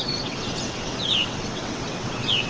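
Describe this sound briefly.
Dawn chorus of several birds: many short, high, downward-sweeping chirps throughout.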